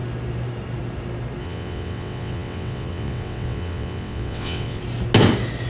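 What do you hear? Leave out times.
Steady low electrical hum.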